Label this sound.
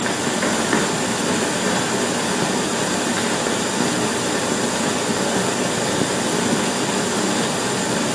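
film soundtrack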